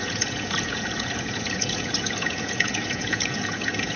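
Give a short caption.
Aquarium filter pump stirring the tank water: a steady bubbling and trickling, dotted with many small bubble pops, with a faint steady hum from the pump.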